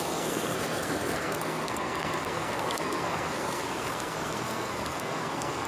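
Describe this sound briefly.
Steady rushing of flowing river water.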